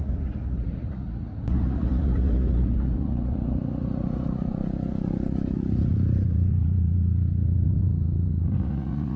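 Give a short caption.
Road traffic passing close by: small motorcycles and cars drive past one after another.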